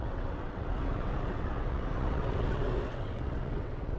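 Kymco Xciting S 400i maxi-scooter riding along, its engine a steady low hum under an even rush of road and wind noise.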